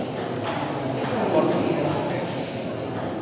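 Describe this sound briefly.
Indistinct voices chattering around a table tennis hall, with the sharp clicks of a table tennis ball being struck and bouncing.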